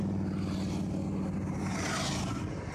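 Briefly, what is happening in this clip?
Engines of a column of large touring motorcycles, led by police motorcycles, running loudly as the column approaches along the road.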